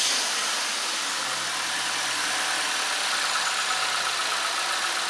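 2012 Chevy Equinox's 2.4-litre Ecotec four-cylinder engine idling steadily on freshly fitted spark plugs. The sound comes in suddenly at the start and then holds even.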